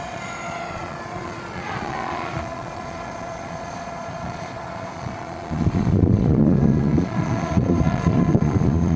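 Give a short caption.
Radio-controlled Align T-REX 450 Sport electric helicopter in flight: a steady whine from its motor and gears over a dense rotor noise.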